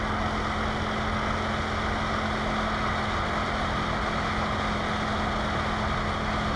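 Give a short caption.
Motorcycle engine running at a steady cruise, with wind and road rush on the action camera's microphone.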